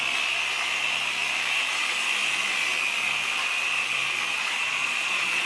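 Handheld electric polisher running steadily with a soft foam pad on car paint, spreading a silica-based nano glass coating: a steady whine over a low hum.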